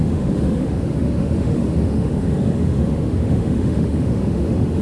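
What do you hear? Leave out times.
Mercedes-Benz bus driving at steady speed, with its engine and tyre-on-road noise making a constant deep hum inside the driver's cab.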